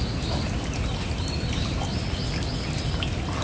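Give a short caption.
Light rain falling into a shallow puddle, with scattered drops plinking on the water, and small birds chirping in short repeated bursts in the background.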